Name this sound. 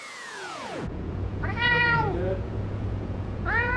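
cat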